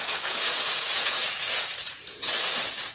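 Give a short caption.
Crinkly packaging wrap being rustled and pulled off by hand as a ring light is unwrapped, going on in stretches with a few brief pauses.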